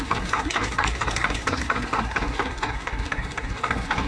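Old diesel tractor engine idling just after a hand-crank start, with a steady knocking beat about five times a second.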